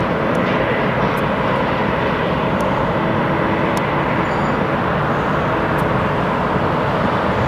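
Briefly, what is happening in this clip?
Jet engines of a twin rear-engined business jet taxiing: a steady rushing noise with a faint steady whine over it.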